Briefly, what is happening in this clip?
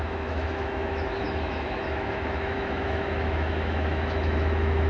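Diesel-hydraulic locomotive of CFR class LDH 82 running under load as it pulls a passenger train away from the station: a steady low engine rumble with a steady humming tone, growing louder as the locomotive draws closer.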